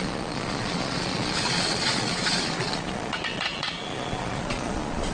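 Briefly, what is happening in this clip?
Wire whisk stirring sauce in a large stainless steel bowl: a scraping hiss.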